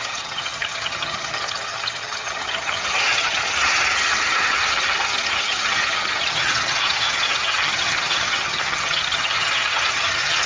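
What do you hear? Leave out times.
Marinated fish steaks frying in hot oil in a kadai.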